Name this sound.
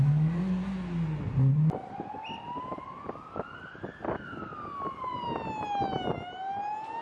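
siren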